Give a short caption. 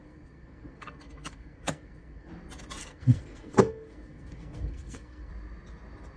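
Metal automatic-transmission parts clinking and tapping as clutch plates and a clutch drum are handled and fitted into the aluminium case: scattered sharp clicks.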